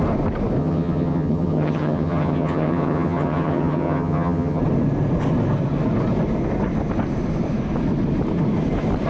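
Wind rushing over the microphone mixed with the steady running noise of an Intamin jet-ski roller coaster train on its steel track, with a few faint clicks and rattles.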